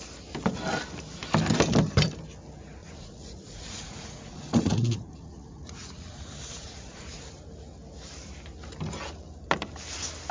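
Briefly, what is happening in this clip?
Scattered metallic clinks, taps and knocks, some in short clusters, as a steel wiper motor and linkage assembly and hand tools are handled on a car's sheet-metal hood.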